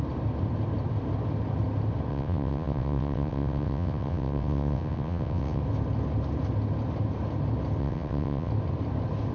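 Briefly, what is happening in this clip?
Inside the cabin of a 2011 NABI 40-SFW transit bus.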